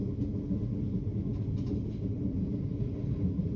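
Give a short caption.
Class 455 electric multiple unit running over pointwork, heard from inside the rear cab: a steady low rumble with sharp wheel clicks and knocks as it crosses the points and rail joints.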